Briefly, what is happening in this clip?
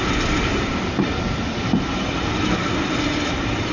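Steam-hauled carriages running over the track, heard from the rear carriage.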